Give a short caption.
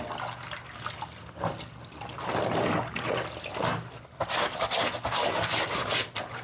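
Laundry being washed in water: irregular splashing and sloshing of wet clothes, with many short knocks.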